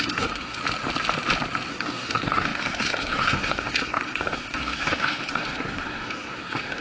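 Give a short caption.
Mountain bike ridden along a dirt forest trail, with tyre noise on the ground and constant irregular rattling and clicking from the bike as it runs over the bumps.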